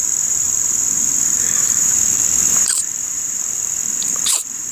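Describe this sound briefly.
Steady high-pitched drone of insects, with a scattering of short sharp clicks through it.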